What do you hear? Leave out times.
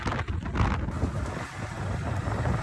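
A vehicle driving along a rough, steep dirt track: the engine runs under uneven knocks and rattles.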